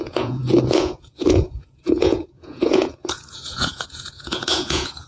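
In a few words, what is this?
chewing clay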